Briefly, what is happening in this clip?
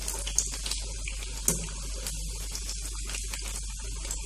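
Fritters deep-frying in hot oil in a kadai on medium flame, sizzling and crackling with many quick pops.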